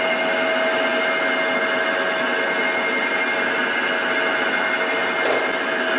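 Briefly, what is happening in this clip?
Milling machine spindle running steadily with a constant whine as an end mill cuts power slots into a cast-iron flathead Ford engine block, the table fed by hand-cranked handles.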